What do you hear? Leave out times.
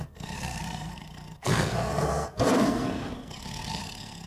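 Tiger roaring.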